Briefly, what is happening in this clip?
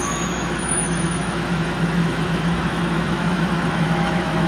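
Osaka Monorail train, a rubber-tyred straddle-beam monorail, coming to a stop at the platform and standing with a steady electrical hum.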